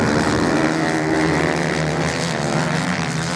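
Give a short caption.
Several off-road motorcycles racing on a sand track, their engines droning together and slowly shifting in pitch as they pass.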